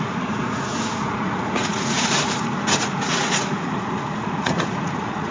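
Packing material being handled in a cardboard box: bubble wrap and paper shred rustling and crinkling in several short crackles over a steady low hiss.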